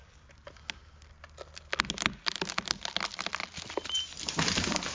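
Tree trunk's hinge wood cracking and snapping as the cut tree tips over: a dense, irregular run of sharp cracks beginning about one and a half seconds in and growing louder near the end.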